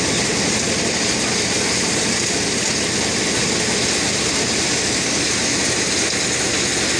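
Threshing machine running steadily, a dense mechanical noise, as dry lentil plants are fed into it by hand.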